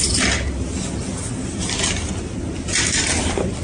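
Light handling noises from an RC model airplane and its radio transmitter being picked up and moved: two short bursts of soft clicks and rustling, one near the start and one about three seconds in.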